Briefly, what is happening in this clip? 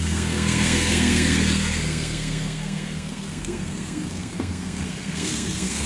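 Motor vehicles passing on a rain-wet road.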